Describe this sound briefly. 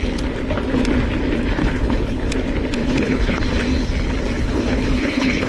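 A mountain bike rolling fast down a rocky dirt trail: steady rumble of wind on the microphone and knobby tyres on loose stones, with the bike rattling over the rough ground. A steady low hum runs under it.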